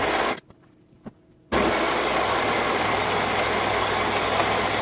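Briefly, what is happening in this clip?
Milling machine running.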